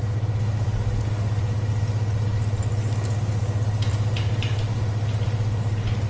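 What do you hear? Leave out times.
A steady low hum with a constant level, with faint scattered clicks and ticks over it.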